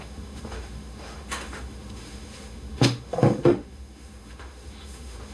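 Three quick clattering knocks close together about three seconds in: hard objects set down or bumped on the workbench, with softer handling noises around them.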